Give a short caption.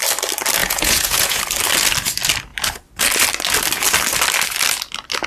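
Baking parchment paper crinkling as it is handled and peeled away from a slab of set chocolate, in several stretches with brief pauses.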